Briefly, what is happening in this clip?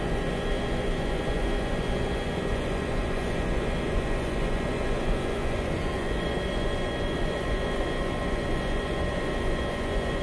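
Steady drone of running air-handling machinery, with several constant hum tones held at an even level.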